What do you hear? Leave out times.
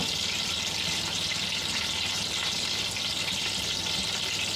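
Aubergine slices shallow-frying in hot oil in a stainless steel pan.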